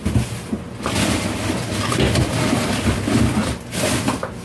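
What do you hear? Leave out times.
Utensils clicking and knocking against bowls and dishes at a meal, in scattered short strikes.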